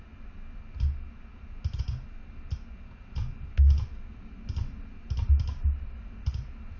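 Computer keyboard keystrokes and mouse clicks, irregular and spaced apart, with one sharper click about three and a half seconds in.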